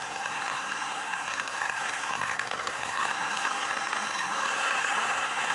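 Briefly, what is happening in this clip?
Electric hand drill with a 5 mm bit running into a steel wheel nut on an alloy rim, drilling out a nut that turns with its stripped stud.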